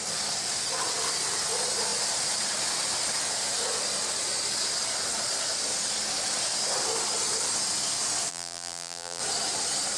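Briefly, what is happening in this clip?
Garden hose with a hose-end sprayer spraying a steady hiss of water onto a peach tree's leaves.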